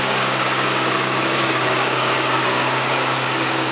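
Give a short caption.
2009 Kawasaki ZX-6R Ninja's 599 cc inline-four engine, just started, idling steadily.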